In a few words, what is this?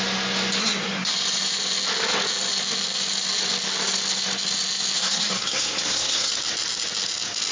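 welding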